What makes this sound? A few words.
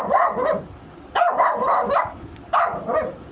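dog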